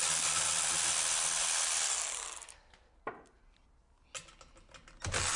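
Cordless electric ratchet spinning out the timing-cover bolts of a small generator engine, running steadily for about three seconds. It stops, with a couple of light clicks, then starts up again near the end.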